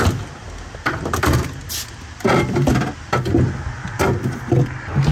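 Plastic Gatorade bottles knocking and clunking as they are set one after another into a mini fridge's door rack and onto its shelves, a dozen or so uneven knocks.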